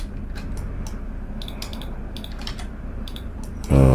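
Scattered clicks of a computer keyboard and mouse while working in 3D software, over a low steady hum. A man's voice sounds briefly near the end.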